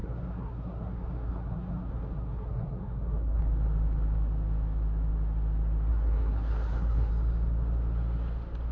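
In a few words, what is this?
car interior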